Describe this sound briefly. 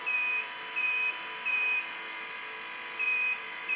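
Reversing-alarm beeps from a radio-controlled construction model's sound unit.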